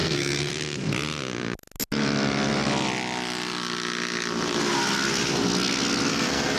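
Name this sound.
ATV engine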